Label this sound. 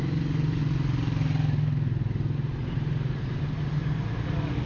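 vehicle engine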